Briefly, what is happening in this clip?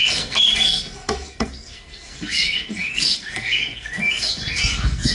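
Canaries chirping: short, quick calls repeated in clusters, with a few light clicks and taps mixed in.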